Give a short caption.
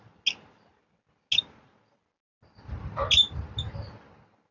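Handling of a metal torch as its head is screwed onto the body.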